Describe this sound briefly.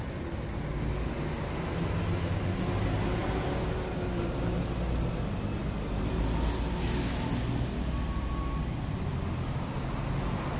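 Road traffic on a busy city main road.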